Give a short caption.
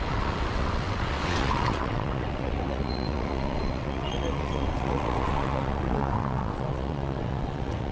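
City street traffic.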